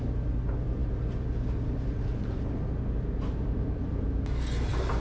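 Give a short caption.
Ocean 16 ferry's engines running with a steady low drone as the boat berths.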